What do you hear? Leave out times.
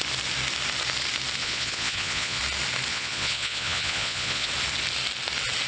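Sliced pork sizzling and frying on a large, shallow, hot black pan. A few light clicks come first.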